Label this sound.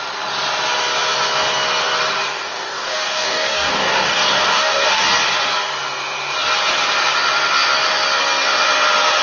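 track saw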